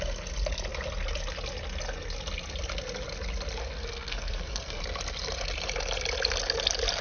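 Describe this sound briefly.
Tiered garden fountain running, water spilling from bowl to bowl in a steady trickle and splash.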